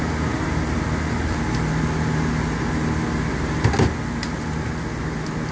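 Steady background hum, like a kitchen fan or ventilation, with one sharp clack about three and a half seconds in as a kitchen knife is set down on the cutting board.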